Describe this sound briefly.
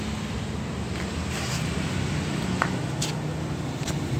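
Steady low rumble of road traffic noise.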